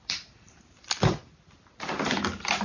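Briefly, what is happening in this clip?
Small plastic items and packaging being handled: a few sharp clicks.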